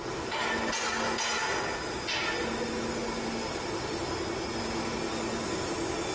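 Factory machinery running with a steady hum, and a low tone that switches on and off about every two seconds. Four sharp metal knocks with a short ring come in the first two and a half seconds.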